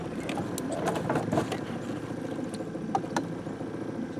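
Outboard motor on a flat-bottom aluminum boat running at idle, a steady low drone, with a few light knocks and clicks scattered through it.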